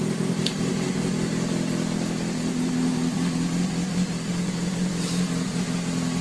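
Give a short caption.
Honda CBR600RR's inline-four engine idling steadily through a modified twin exhaust.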